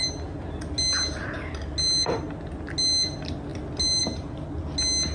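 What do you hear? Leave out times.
Smartphone timer alarm beeping.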